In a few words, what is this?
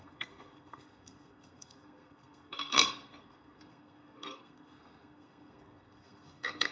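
metal parts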